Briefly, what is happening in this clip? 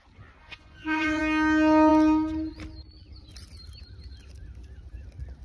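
A train passing close by on the track.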